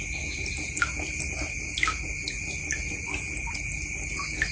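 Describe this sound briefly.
Water dripping and trickling from above into a blue plastic basin partly full of water.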